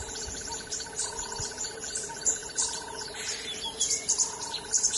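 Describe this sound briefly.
Wild birds chirping over a steady, pulsing insect trill, like a cricket.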